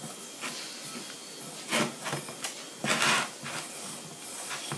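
Hands kneading flour and beaten egg into a dough in a glass bowl: irregular rubbing and brushing, with a sharp tap about two seconds in and a longer rustle about three seconds in.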